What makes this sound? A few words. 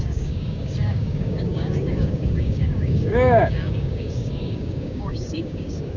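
human voice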